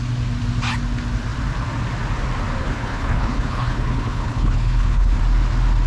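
Road traffic on a nearby street: a steady low hum with the hiss of passing tyres swelling in the middle, and one brief high chirp about a second in.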